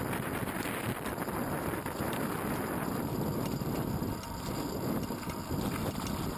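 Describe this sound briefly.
Wind rumbling across a handlebar-mounted GoPro Hero 2's microphone on a moving bicycle, with road noise.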